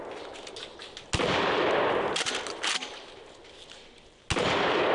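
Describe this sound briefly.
Standard Manufacturing DP-12 double-barrel pump shotgun, 12-gauge, firing birdshot.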